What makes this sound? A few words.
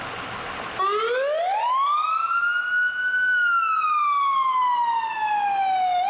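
siren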